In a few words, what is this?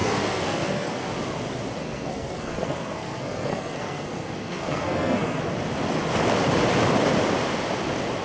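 noise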